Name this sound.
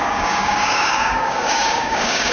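plastic wrapper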